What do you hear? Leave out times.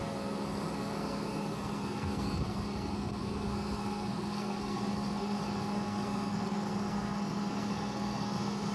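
Diesel engine of a Menzi Muck M535 spider excavator running steadily under working load as the machine moves its boom and bucket.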